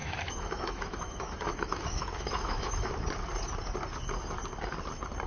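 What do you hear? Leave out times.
Hooves of a team of Clydesdale draft horses clip-clopping at a walk, many hoofbeats overlapping in a continuous clatter as they pull a wagon.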